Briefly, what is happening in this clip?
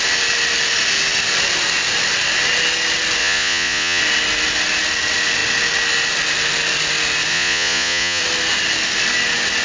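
Mini indoor RC helicopter's small electric motors and rotors running in flight: a steady high-pitched whine whose pitch wavers slightly up and down.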